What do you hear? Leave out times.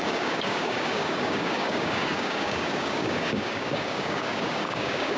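Creek rapids rushing steadily over rocks, with a few faint clicks and splashes from the kayak and paddle.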